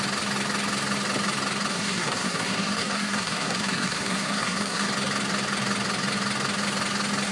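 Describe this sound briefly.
City street traffic: a vehicle engine idling with a steady low hum, while other vehicles pass now and then.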